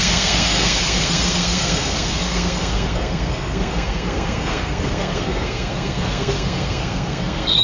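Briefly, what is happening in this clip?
Kaveri Express coach rolling out of a station at low speed, heard at an open coach door, with a steady low rumble.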